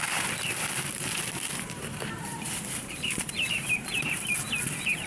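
Dry red soil and charcoal-ash clumps crumbling in bare hands, grit sifting and rustling, with a few sharp cracks as chunks break. In the second half a bird cheeps in a quick run of short calls in the background.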